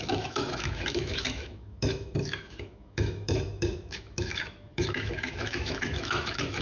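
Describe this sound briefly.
Metal spoon stirring and scraping a thick mix of hand wash and sugar in a cut-glass bowl, clinking against the glass.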